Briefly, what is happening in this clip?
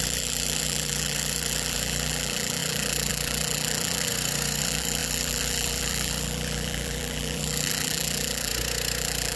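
Agricultural crop-spraying drone's rotors giving a steady multi-tone hum as it flies low and close over the field, returning empty to be refilled with pesticide.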